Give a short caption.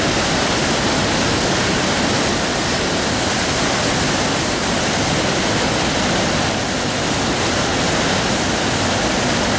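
Waterfall and whitewater rapids pouring through a narrow rock gorge: a loud, steady rush of water that holds even throughout.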